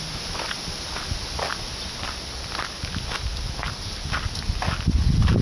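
Footsteps of a person walking on a dirt path, about two steps a second. A louder low rumble comes in near the end.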